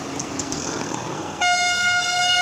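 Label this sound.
car horn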